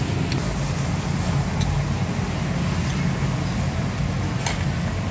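Steady low rumble of street background noise, with a few faint clicks.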